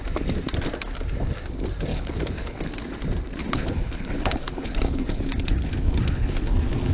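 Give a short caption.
Mountain bike riding along a rough dirt singletrack: a steady run of tyre noise on the ground with many small rattles and knocks from the bike over bumps and rocks.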